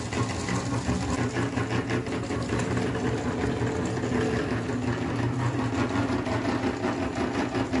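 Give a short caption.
A motor-driven meat grinder running steadily with a low hum, its auger crunching small hard coloured pieces into crumbs with a continuous dense crackle.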